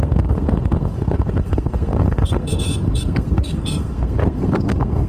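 Heavy wind buffeting on the microphone over the rumble of a moving vehicle, with a brief run of short high-pitched pulses about two and a half to four seconds in.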